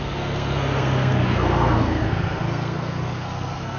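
A motor engine hum that grows louder to a peak about halfway through and then fades, as something passes by, over the sound of a small stream running.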